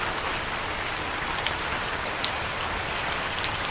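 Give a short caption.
Steady rain falling, an even hiss with many individual drops heard as short, sharp ticks scattered throughout.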